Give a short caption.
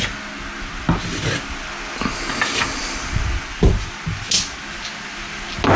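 A wooden stick rubbing and knocking on a felt-covered craps table, with a few soft knocks spaced out.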